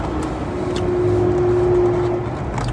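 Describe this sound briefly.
Low, steady vehicle rumble heard from inside a parked car's cabin.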